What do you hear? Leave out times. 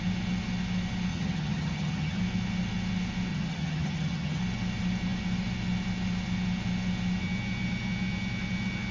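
Steady drone of a helicopter's engine and rotors, heard from inside the cabin: an even low hum with a steady high whine above it.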